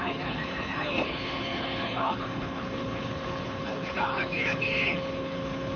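Voices shouting and calling out across the field, with drawn-out cries about half a second in and again around three and a half to four and a half seconds in, over a steady hum and outdoor background noise.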